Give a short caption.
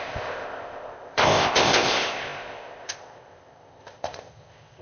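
Gunfire on a shooting range.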